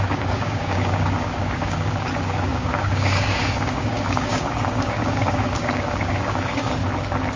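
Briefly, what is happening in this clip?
Fish soup boiling hard in a glass pot: a steady, vigorous bubbling with a low hum underneath. A few short sharp clicks cut through.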